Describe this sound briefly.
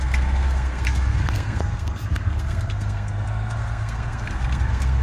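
Car heard from inside the cabin while crawling slowly along a rutted dirt track: a steady low engine and road drone with scattered knocks and rattles from the bumps.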